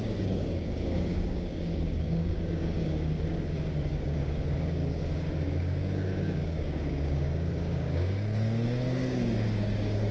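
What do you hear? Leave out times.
Snowmobile engine running steadily under way, heard from the handlebars.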